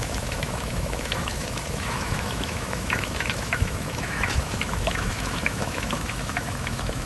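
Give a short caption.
Hot oil in a large wok sizzling steadily with scattered crackles as batter-coated chicken legs deep-fry and more pieces are dropped in.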